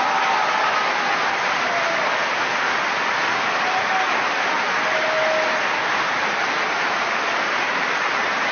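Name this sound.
audience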